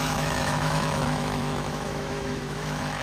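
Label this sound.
truck engine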